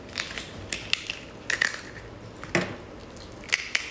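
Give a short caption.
Shell of a large cooked king prawn cracking and tearing as it is pulled apart and peeled by hand, in irregular clusters of sharp crackles and snaps.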